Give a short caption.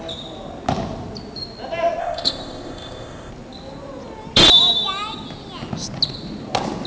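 Basketball thudding on a wooden gym floor with echo, among players' voices and short high squeaks.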